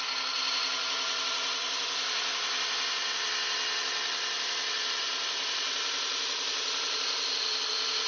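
Belt grinder running with a forged steel knife blade pressed against the abrasive belt: a steady grinding hiss of steel on the belt, sending off sparks.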